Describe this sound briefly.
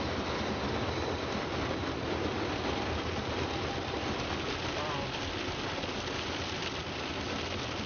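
Heavy rain hitting a car's roof and windshield, heard from inside the cabin, with the tyres running through water on the flooded road: a steady, even hiss.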